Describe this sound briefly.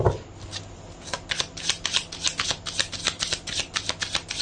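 A tarot deck being shuffled by hand, with a quick, uneven run of crisp card clicks as the cards pass between the hands.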